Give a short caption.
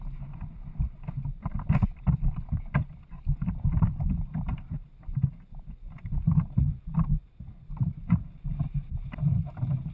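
Gusty wind rumbling on the microphone of a camera mounted on a Hobie Adventure sailing kayak, with water slapping the hull and a few sharp knocks.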